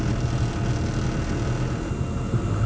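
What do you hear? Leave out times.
Grob Tutor's four-cylinder Lycoming piston engine and propeller running at high power, heard from inside the cockpit as the aircraft rolls fast along the runway.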